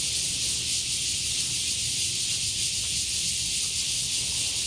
榕堤, Tamsui District 新北市 - Sitting next to the riverbank
Sitting next to the riverbank, Bird calls, Cicadas cry, Traffic Sound, There are fishing boats on the river
Zoom H2n MS+XY
Tamsui District, New Taipei City, Taiwan, 18 July, 07:22